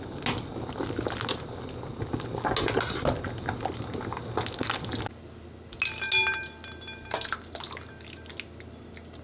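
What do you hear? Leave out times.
Metal utensil clinking and scraping in a stainless steel pot of hot water while blanched cuttlefish is lifted out, with water splashing and dripping.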